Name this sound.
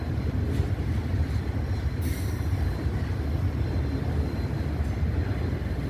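freight train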